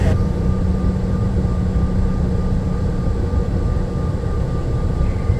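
Jet airliner's engines and air system heard inside the cabin: a steady low rumble with a constant hum, the aircraft on the ground.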